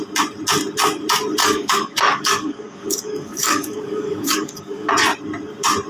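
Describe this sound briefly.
Kitchen knife chopping green chillies on a cutting board.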